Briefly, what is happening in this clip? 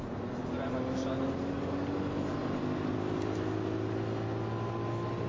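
The Golf's turbocharged VR6 engine, heard from inside the cabin, pulling hard at high speed with its pitch climbing slowly through one gear.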